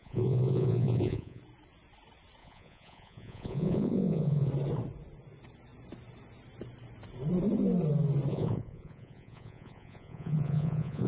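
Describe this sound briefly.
Male lion roaring.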